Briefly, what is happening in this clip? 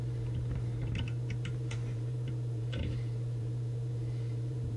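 Steady low electrical hum, with a few faint light clicks.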